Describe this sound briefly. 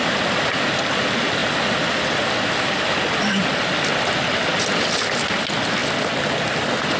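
Steady rushing of river water.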